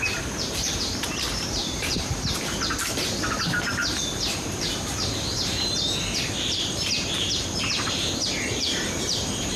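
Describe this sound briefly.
Many birds chirping and calling, overlapping one another throughout, over a steady high-pitched hum and a low even background noise.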